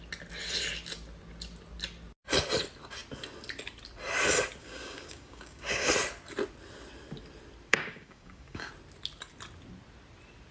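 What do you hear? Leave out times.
Close-up eating sounds in short, irregular bursts.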